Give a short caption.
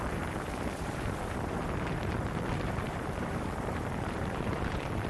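A hovering quadcopter heard from a camera hung just beneath its rotors: a steady rushing noise of propeller downwash buffeting the microphone, with no distinct motor whine standing out.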